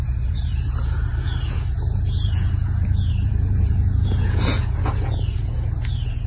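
Steady high-pitched insect chorus, two unbroken trilling pitches that never stop, over a steady low hum. A short noise sounds about four and a half seconds in.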